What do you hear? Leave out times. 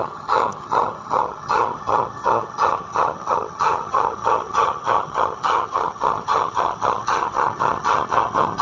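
A model locomotive's sound decoder plays the exhaust chuffs of the streamlined Henschel-Wegmann train's steam locomotive pulling away.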